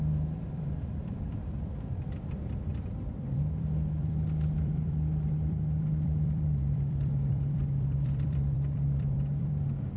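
Car driving, heard from inside the cabin: a dense low road and engine rumble with a steady hum. The hum fades about a second in, comes back with a short rise in pitch about three and a half seconds in, and steps slightly lower near seven seconds.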